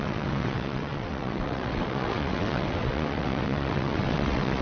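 Whitewater of a boulder-strewn river rapid rushing and churning close around a kayak: a steady, loud rush that swells slightly toward the end.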